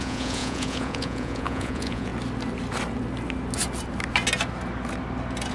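Rubbing and scraping handling noise, like a coat brushing against the camera microphone, with scattered clicks and rustles over a steady low hum.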